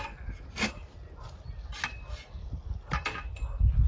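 A metal digging tool knocking against soil and stones: five sharp clinks at irregular intervals, two in quick succession a little after three seconds. A low rumble near the end is the loudest part.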